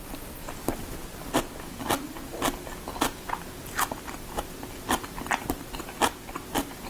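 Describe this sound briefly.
A person chewing crunchy food close to the microphone.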